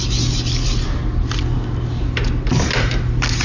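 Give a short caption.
Kitchen handling sounds as butter is fetched for cooking: scattered light clicks and taps.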